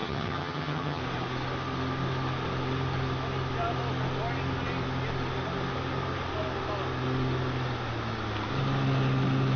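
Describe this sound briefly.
Outboard motor on an inflatable river raft running under way.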